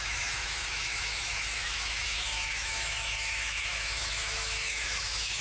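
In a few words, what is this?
steam whistle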